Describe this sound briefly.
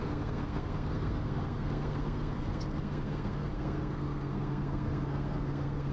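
Dodge W150 square-body pickup's engine heard from inside the cab.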